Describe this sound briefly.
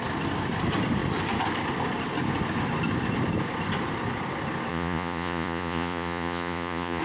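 Diesel engines of backhoe loaders running steadily, slowly growing louder, while the excavator arm breaks into a building, with scattered knocks and clatter of masonry.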